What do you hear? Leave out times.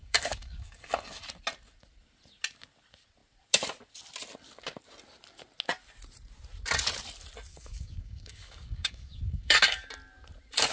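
Metal shovel digging into dry, stony soil: the blade strikes and scrapes through earth and rocks in irregular strokes, with sharp knocks where it hits stones.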